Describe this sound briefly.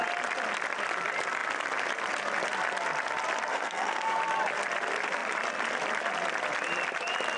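Audience applause, steady and sustained, with voices calling out here and there through the clapping.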